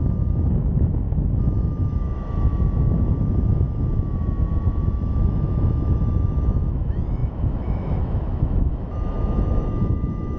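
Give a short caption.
Wind rushing over the microphone in flight.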